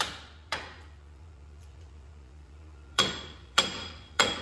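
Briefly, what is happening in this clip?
Hammer blows on the steel front wheel hub of a Ford Explorer, knocking the rusted, seized hub bearing assembly loose from the knuckle.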